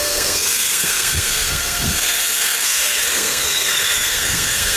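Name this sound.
steam locomotive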